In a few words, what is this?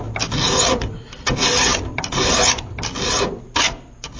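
file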